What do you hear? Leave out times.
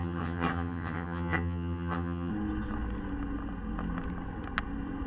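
Razor electric motorcycle running under way, its motor whine rising and falling in pitch with speed, over a low rumble and scattered sharp clicks and rattles picked up by the handlebar-mounted camera.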